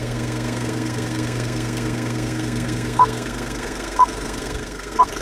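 A vehicle engine running with a steady hum. Four short, high beeps sound about a second apart in the second half.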